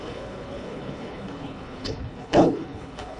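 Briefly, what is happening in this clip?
Road traffic passing in a city street.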